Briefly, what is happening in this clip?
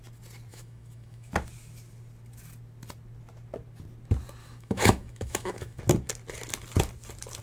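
Hands opening a Diamond Kings trading-card hobby box.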